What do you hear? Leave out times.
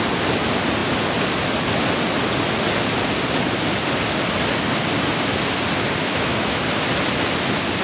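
Steady, loud rush of water from small cascading waterfalls, unbroken and hissy.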